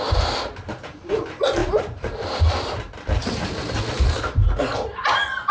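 A person blowing hard, breath after breath, into a rubber balloon to inflate it, with dull thumps from someone jumping close by. Laughter near the end.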